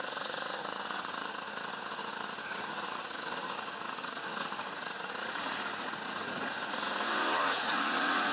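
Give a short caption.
Enduro dirt bike engine running under load on a rocky trail, revving up and dropping back again and again as the throttle is worked.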